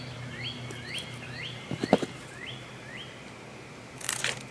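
A songbird whistling a run of short rising notes, about two a second, over a faint steady hum. A few sharp knocks about two seconds in and a brief scrape near the end come from the pouring basin being lifted off the sand mold with tongs and set over the sifting screen.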